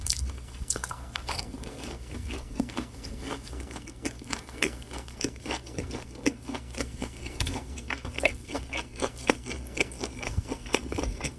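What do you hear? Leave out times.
Close-miked eating: biting, crunching and chewing seasoned boneless fried chicken and mouthfuls of instant noodles.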